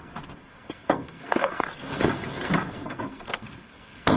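Camping gear being loaded into a lawn-tractor utility cart: a string of irregular knocks and bumps with rustling of plastic bags, and a loud thump near the end.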